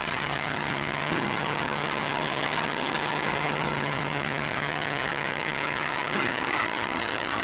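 Kenworth T880 vac truck's diesel engine idling steadily, with a dense steady running noise; its low hum shifts slightly about six and a half seconds in.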